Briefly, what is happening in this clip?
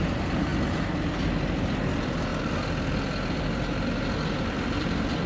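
Truck engine running steadily as the truck drives along a rough dirt track, heard from on top of the cab.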